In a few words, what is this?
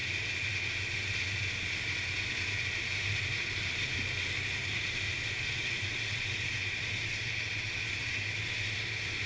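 snowmobile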